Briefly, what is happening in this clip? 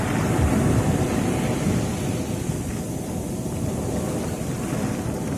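Ocean surf.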